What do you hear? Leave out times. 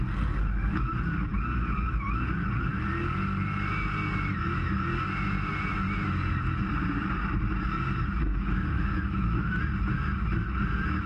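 Dirt-track race car's engine running hard at racing speed, heard from inside the cockpit as a loud, continuous drone with slight rises and falls in pitch.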